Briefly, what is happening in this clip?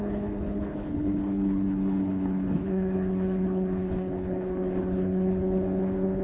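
Kawasaki Z900's inline-four engine through an Akrapovic carbon full exhaust system, on the move. Its pitch climbs under acceleration.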